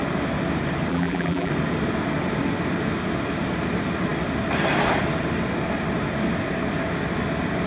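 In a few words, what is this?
jet engine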